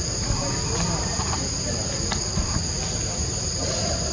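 Steady, shrill insect chorus from the forest, two unbroken high tones held at an even level. A single sharp click sounds about two seconds in.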